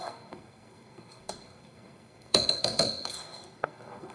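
Potato masher knocking and clinking against a steel saucepan while boiled potatoes are mashed: a couple of light knocks, then a quick run of sharp, ringing metal clinks about two and a half seconds in.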